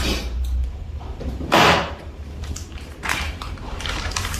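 A plastic courier mailer envelope being torn open by hand, with one loud sharp rip a little under two seconds in, amid short crinkling rustles of the plastic as it is pulled apart.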